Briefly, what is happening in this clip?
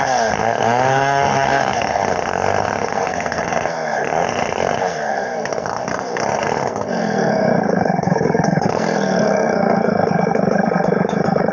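Two-stroke chainsaw running hard while cutting into a log.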